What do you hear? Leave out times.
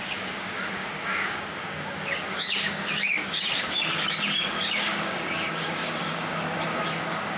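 Birds calling in short chirping bursts over a steady outdoor background hum, with a few sharp clicks.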